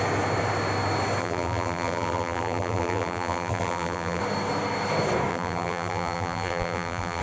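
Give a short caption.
Bosch BGS21X320 bagless canister vacuum cleaner running, a steady motor whine over rushing air.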